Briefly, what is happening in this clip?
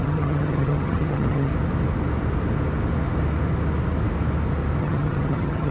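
Steady cabin noise of an Airbus A320 in flight at altitude, heard from a window seat over the wing: the constant rush of the jet engines and airflow with a low, even hum underneath.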